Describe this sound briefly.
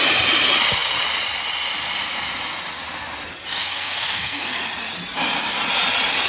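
Narrow gauge saddle-tank steam locomotive hissing steam loudly.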